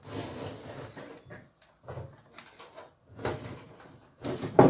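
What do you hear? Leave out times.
Sheet-metal parts of the oven's base being slid and knocked into place while the new bottom heating element is fitted: scattered scrapes and clunks.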